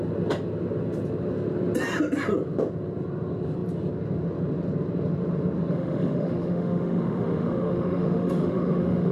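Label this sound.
diesel train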